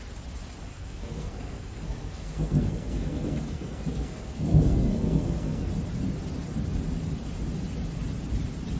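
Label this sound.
thunderstorm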